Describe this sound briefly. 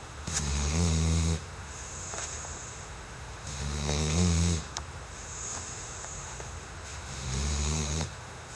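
Weimaraner snoring in deep sleep.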